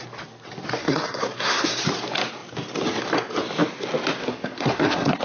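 A cardboard toy box with a clear plastic window being handled and turned on a wooden table: scattered knocks, taps and rustling, with a longer rustle about one and a half seconds in.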